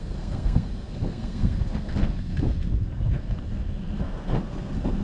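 Heavy wind buffeting on the microphone of a moving bicycle, a constant low rumble, with scattered short knocks and rattles.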